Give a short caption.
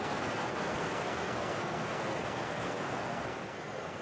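Flood-swollen river rushing through rapids.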